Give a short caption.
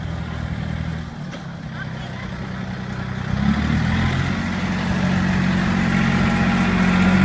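Engine of a small trackless train running steadily.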